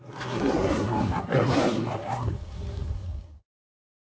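Lion roar with a deep rumble underneath, swelling in, surging again about a third of the way through, and cutting off suddenly before the end.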